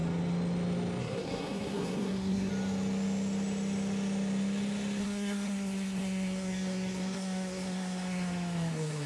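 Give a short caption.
Turbocharged diesel engine of a John Deere hot farm stock pulling tractor running flat out under heavy load as it drags the weight sled, with a high turbo whistle over the engine note.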